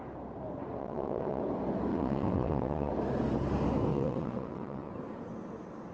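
Distant steam locomotive working hard, its exhaust heard as a continuous roar without distinct beats that swells for a few seconds and then fades, with wind on the microphone.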